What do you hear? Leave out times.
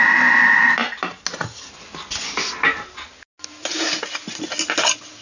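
Kitchen robot's motor kneading dough.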